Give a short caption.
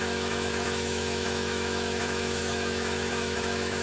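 Compressed-air paint spray gun hissing steadily over the constant hum of the air compressor's motor.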